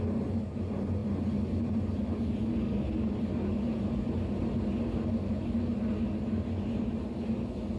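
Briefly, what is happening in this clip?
An electric commuter train running at speed, heard from inside the carriage: a steady rumble of wheels on rail with a low hum and a few faint clicks.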